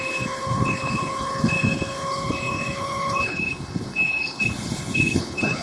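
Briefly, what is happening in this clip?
2004 Skyjack SJ3220 electric scissor lift raising its platform.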